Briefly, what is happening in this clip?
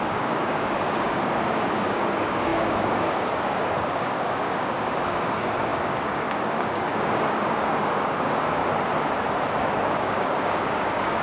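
Steady airport apron noise: an even rumble and hiss with no distinct events.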